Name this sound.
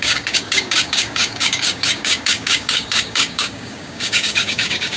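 hand sanding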